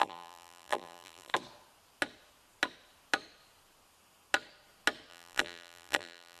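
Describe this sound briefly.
Hammer driving nails into wooden deck planks.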